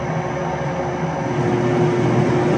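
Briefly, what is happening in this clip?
Metal lathe running with its spindle turning: a steady hum with a constant mid-pitched tone.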